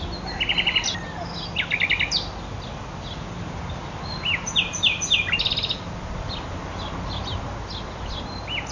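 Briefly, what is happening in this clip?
Common nightingale singing: varied phrases separated by short pauses.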